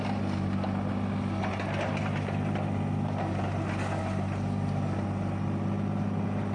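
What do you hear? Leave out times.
Tata Hitachi mini excavator's diesel engine running steadily under load as it works its bucket through wet mud, with a few short knocks scattered through it.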